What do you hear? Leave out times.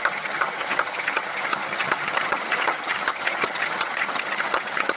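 Concert audience applauding steadily, many hands clapping at once.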